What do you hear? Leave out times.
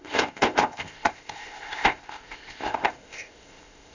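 Sharp plastic clicks and knocks, scattered irregularly with some close together, as a 1/10-scale RC truck's hard plastic cab is handled and pushed onto its chassis to test the fit.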